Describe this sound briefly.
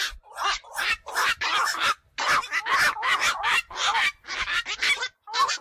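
Black-crowned night herons calling.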